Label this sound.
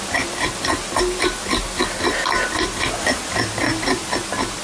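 dubbing brush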